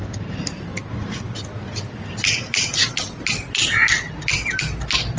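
A person snapping their fingers repeatedly, sharp snaps at about three a second, starting a little over one and a half seconds in.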